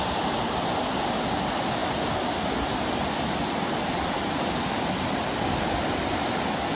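Rough sea surf breaking and foaming up the beach in the wind, a steady rushing noise that grows a little louder near the end.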